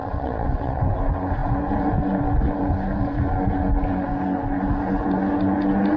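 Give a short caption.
Fat-tyre electric bike riding on pavement under pedal assist: a steady hum from the rear hub motor and tyres, with low wind rumble on the microphone, growing slightly louder as the bike picks up speed.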